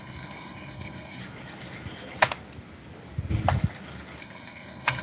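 A few separate clicks of keys on a computer keyboard: three sharp clicks spread out, the middle one with a duller knock under it.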